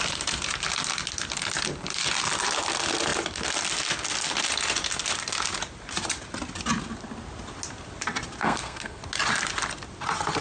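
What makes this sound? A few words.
plastic bag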